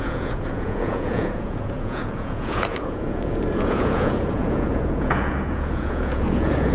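Harley-Davidson Street Rod 750's V-twin engine running at low speed as the bike creeps along, a steady low rumble that grows louder about four and a half seconds in. A few sharp clicks sound over it.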